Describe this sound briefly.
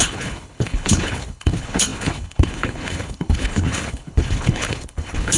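Someone jumping on a trampoline.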